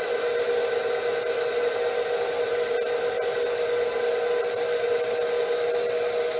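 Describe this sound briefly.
KitchenAid stand mixer motor running at a steady speed with an even whine, driving a pasta sheet roller attachment as a sheet of dough is rolled through.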